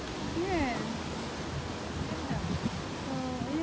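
Steady wash of ocean surf breaking on a sandstone rock shelf, with brief snatches of a voice about a second in and near the end.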